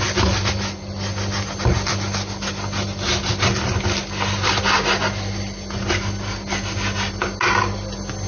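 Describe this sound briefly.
A kitchen knife sawing through a loaf of bread's crust on a wooden cutting board: faint, repeated rasping strokes.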